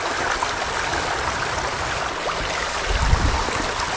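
Shallow river riffle running over cobbles: a steady rush of flowing water, with a brief low bump about three seconds in.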